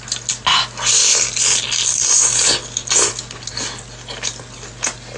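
A person biting and chewing chili-coated seafood close to the microphone, in irregular wet mouthfuls.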